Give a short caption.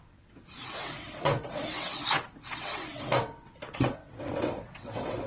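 Metal coffee-pod drawer and plastic single-serve coffee pods being handled.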